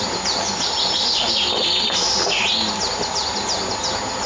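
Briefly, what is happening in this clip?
Wild birds singing.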